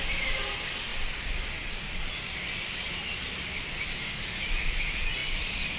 Soundscapes > Urban
250729 180458 PH Hundreds of flying foxes
Hundreds of flying foxes (acerodon jubatus) at Puerto Galera. (take 4) I made this recording at dusk, in Puerto Galera (Oriental Mindoro, Philippines) while hundreds (maybe thousands ?) flying foxes were screaming and flying in the wind. Very impressive ! In the background, one can hear some noise and hum from the town. Recorded in July 2025 with a Zoom H5studio (built-in XY microphones). Fade in/out applied in Audacity.
acerodon-jubatus, ambience, atmosphere, bat, bats, field-recording, flying-fox, flying-foxes, hum, Philippines, Puerto-Galera, scream, screaming, soundscape, suburban, town, wind, windy